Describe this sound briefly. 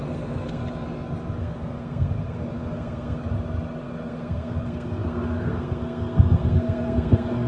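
Intertherm mobile home gas furnace running.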